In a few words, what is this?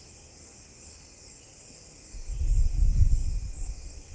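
insects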